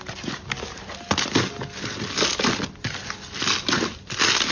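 Green slime being stretched, pulled and squeezed by hand, making crinkly, crackling sounds in about five separate bursts.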